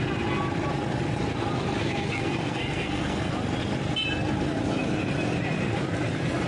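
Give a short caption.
Busy street traffic: motorcycle and car engines running close by, rising and falling in pitch now and then, with short horn toots several times over the steady background of crowd voices.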